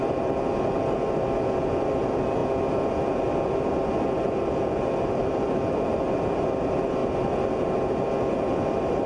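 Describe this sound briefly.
Small multirotor drone's electric motors and propellers humming steadily at an even pitch, with no change in level.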